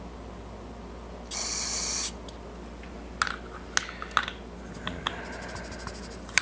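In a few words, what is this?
spray can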